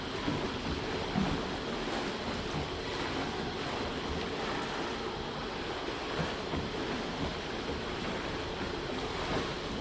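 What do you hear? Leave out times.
Steady rushing of water around a moving tour boat.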